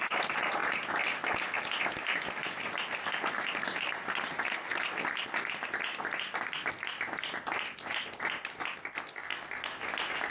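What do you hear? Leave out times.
Audience applauding.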